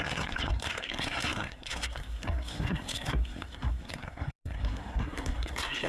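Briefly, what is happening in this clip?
Seawater splashing and sloshing against a GoPro held at the surface in choppy sea, with many sharp splashes.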